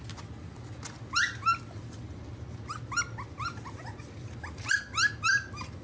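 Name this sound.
puppy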